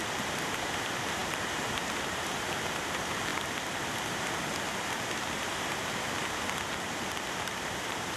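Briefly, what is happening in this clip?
A flood-swollen river rushing in spate: a loud, steady noise of churning water that never breaks.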